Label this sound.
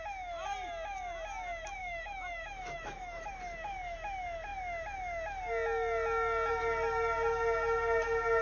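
train horn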